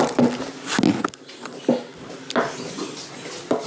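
Several sharp knocks and taps of things being handled on a wooden table, spaced irregularly and loudest about a second in.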